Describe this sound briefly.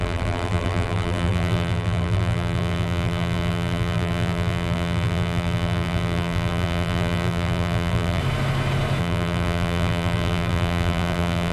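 Light aircraft's engine and propeller running steadily at cruise, heard from inside the cockpit as a loud, even drone.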